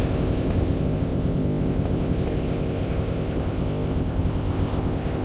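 Wind buffeting the microphone over the steady rush of rough, choppy surf washing up the sand, with no break between waves.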